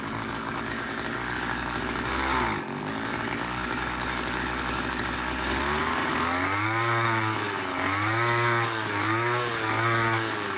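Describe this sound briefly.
Tanaka two-stroke brush cutter engine, just started and idling.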